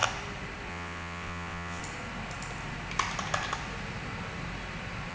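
Computer keyboard being typed on: scattered keystrokes with a quick run of clicks about three seconds in, over a steady low hum.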